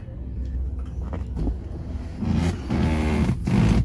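Front bucket seat back being unlatched and tipped forward: a few clicks of the seat-back latch, then a drawn-out creak of the vinyl upholstery over a steady low hum.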